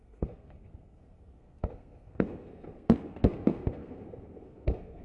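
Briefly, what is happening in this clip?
Aerial firework shells bursting.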